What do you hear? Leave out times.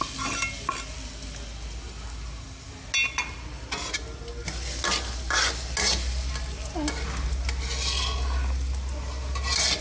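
Chopped aromatics sizzling in oil in a metal wok while a metal spatula scrapes and clinks against the pan.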